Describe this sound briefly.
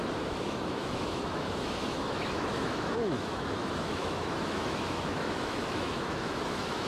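Ocean surf: waves breaking and washing up the beach in a steady, continuous rush.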